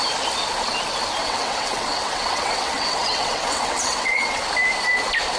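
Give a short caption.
River water running steadily, with a constant high trill of insects and birds calling several times in quick runs of four or five notes.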